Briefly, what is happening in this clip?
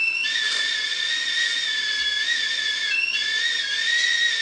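Stovetop whistling kettle whistling at the boil.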